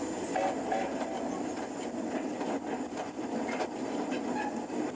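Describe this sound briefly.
HO-scale model trains running on track: a steady rolling and whirring noise from the locomotives and wheels on the rails, with scattered clicks.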